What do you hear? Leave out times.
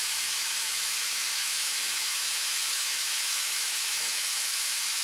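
A row of aluminium pressure cookers on gas burners venting steam past their whistle weights together at full pressure: a steady, very loud hiss that does not break.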